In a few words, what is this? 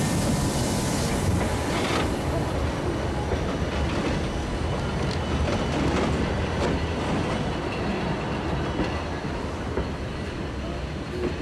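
train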